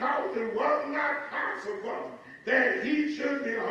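A man preaching through a microphone in a raised, strained, half-chanted voice, with a short pause about two and a half seconds in.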